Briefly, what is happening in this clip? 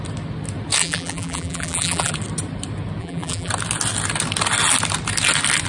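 Foil wrapper of a Pokémon booster pack being torn open and crinkled by hand: irregular rustling and small clicks.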